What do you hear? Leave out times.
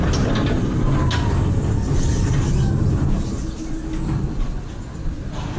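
Electric pallet stacker loaded with stacked plastic pallets, driven over a metal checker-plate trailer floor: a steady rumble and rattle from its wheels and load, with the drive motor's whine rising and falling several times.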